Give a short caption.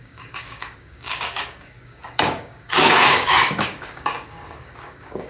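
Hands rubbing and scraping along a plastic armor piece while pressing a freshly glued Velcro strip into place. Scattered short rustles.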